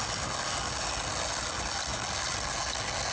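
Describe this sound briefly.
Brass gear train of a hand-cranked orrery turning, a steady light whirr with fine clicking of gear teeth, slowly getting louder.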